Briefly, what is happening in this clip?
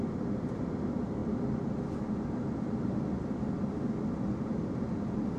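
Steady running noise heard from inside a moving passenger train carriage: an even rumble of wheels on track and running gear.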